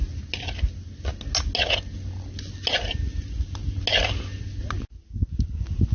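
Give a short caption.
Metal spoons scraping and stirring in a steel wok with a little liquid, in irregular scrapes and clicks.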